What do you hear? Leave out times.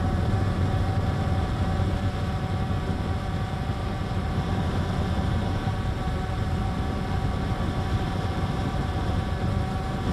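DJI Phantom 2 quadcopter's motors and propellers running steadily in a hover, heard close up from the camera on the drone: a steady whine of several fixed pitches over a low hum.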